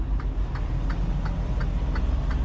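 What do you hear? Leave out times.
Semi-truck's diesel engine idling steadily.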